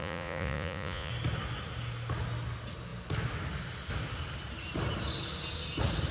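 Basketballs bouncing on a hardwood gym floor, echoing in a large hall, with short high sneaker squeaks scattered through.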